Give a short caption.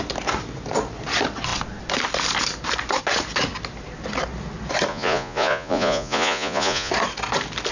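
Close-up unboxing handling sounds: cardboard box flaps and packaging rubbing, sliding and crinkling, with many small clicks and taps as a Sony a7 III camera body and a Peak Design Slide camera strap in its box are taken out and handled.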